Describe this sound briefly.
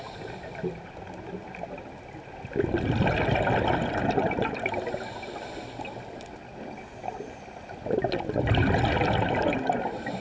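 Scuba diver breathing through a regulator underwater.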